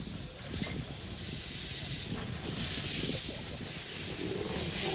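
Narrow-gauge steam locomotive moving off with its cylinder drain cocks open: steam hissing in repeated bursts, growing louder as it draws near.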